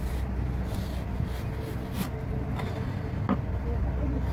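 A large kitchen knife drawing through raw tuna on a wooden cutting board, faint, with one sharp tap of the blade on the board about three and a half seconds in, over a low steady hum.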